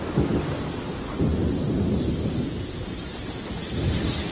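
Rain falling steadily, with low rumbles of thunder swelling and fading underneath.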